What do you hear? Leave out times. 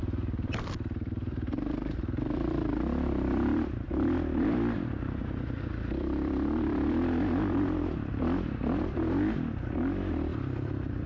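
Dirt bike engine running under way, its revs rising and falling.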